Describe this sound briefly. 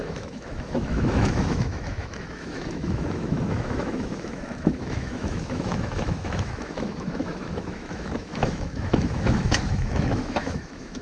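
A mountain bike being ridden down a rough trail: wind rumbling on the microphone over steady tyre and trail noise, with a few sharp knocks and rattles from the bike.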